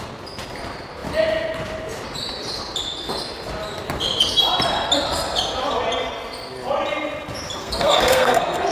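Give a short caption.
Basketball game in a large sports hall: a ball bouncing, sneakers squeaking on the wooden court, and players calling out.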